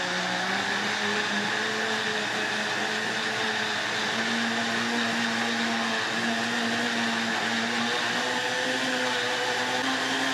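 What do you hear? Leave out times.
Britânia Fortis Turbo 1200 W blender running loud with only water in its jar, a steady motor whine whose pitch climbs in steps as the speed is turned up.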